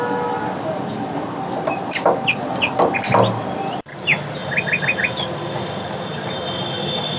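A few sharp clicks and knocks of a metal kadai on a gas hob's pan support as the burner is lit under it. Then, a second or so later, a quick run of short bird chirps.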